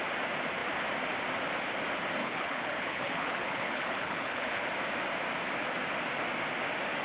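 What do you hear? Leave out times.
Steady rush of the Meoto-daki waterfall: water pouring down rock and splashing into its plunge pool.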